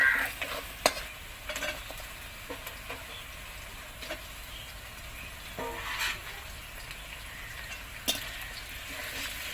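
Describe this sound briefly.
Sliced onions and chillies sizzling in hot oil in a wok as they are stirred and scraped with a metal spatula, with sharp clinks of the spatula against the pan.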